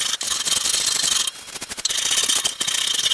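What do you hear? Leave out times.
Wooden plank tabletop being sanded.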